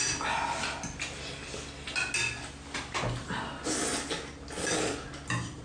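Metal spoons and chopsticks clinking and scraping against ceramic soup bowls in short, scattered taps, with noodles being slurped from the bowls.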